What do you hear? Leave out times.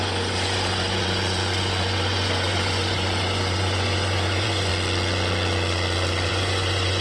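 Case IH CVX 1190 tractor's engine running steady and hard under full load as it pulls a weight-transfer sled.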